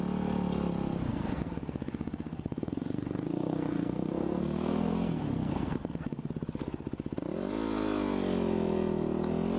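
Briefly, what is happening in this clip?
Dirt bike engine heard from the rider's seat, revving up and easing off over and over as it rides.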